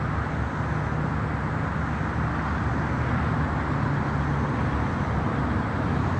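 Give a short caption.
Steady background noise of distant road traffic, an even rushing sound with a faint low hum that holds at one level throughout.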